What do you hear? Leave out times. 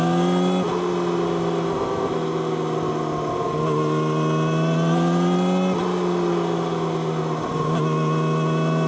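A 2019 Yamaha YZF-R6's inline-four engine through an Akrapovic megaphone slip-on exhaust, heard from the rider's seat while under way. Its pitch climbs under acceleration and drops sharply at each gear change, over and over, with a few stretches where it falls away as the throttle is eased.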